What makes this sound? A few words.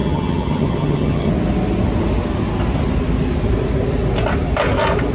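bolts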